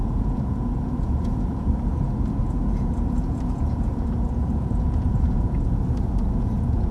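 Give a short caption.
Car engine and road rumble heard from inside the cabin while driving slowly. The rumble drops as the car slows for a stop.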